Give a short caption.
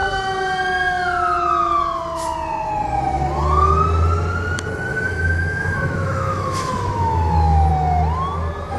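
Emergency vehicle sirens wailing, several overlapping sweeps rising and falling over the rumble of passing traffic.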